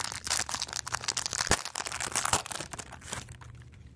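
Foil wrapper of a 1999 Donruss football card pack crinkling and tearing as it is ripped open, a dense run of crackles that dies away after about three and a half seconds.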